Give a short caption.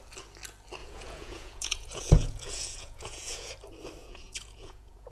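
Close-up eating: crisp crunching, biting and chewing of spicy green papaya salad with rice noodles and raw leafy vegetables, many small crunches in quick succession.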